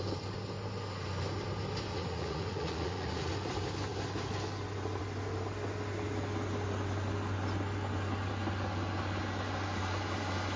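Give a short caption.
Diesel engine of heavy earthmoving machinery (dozer or dump truck) running steadily with a low, even drone.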